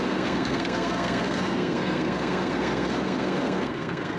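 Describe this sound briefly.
1950s Caterpillar D6 crawler dozer's diesel engine running steadily.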